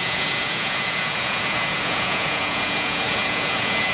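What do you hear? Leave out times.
Rolls-Royce RB211 turbofan engines of a Boeing 757 running steadily: an even jet rush with a constant high-pitched whine layered over it.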